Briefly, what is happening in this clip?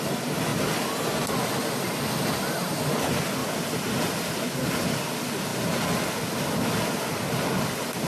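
Grand Geyser, a fountain geyser, erupting: a steady rushing of water jets and falling spray.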